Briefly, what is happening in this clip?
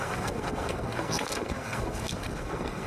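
Wind and water lapping around a small fishing boat's stern, over a low steady hum.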